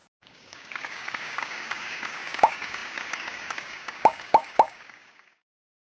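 A rustling, crackling noise lasting about five seconds, dotted with small clicks, with four short plops that drop in pitch: one near the middle and three in quick succession near the end.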